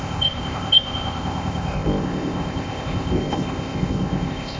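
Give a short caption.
Three short high beeps from the Haas CNC lathe's control keypad as keys are pressed.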